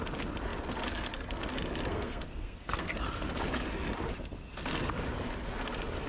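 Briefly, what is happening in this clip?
Wind buffeting the action camera's microphone while a Polygon Siskiu T7 mountain bike rolls at speed down a dirt singletrack, with tyre noise and knocks and rattles from the bike over bumps.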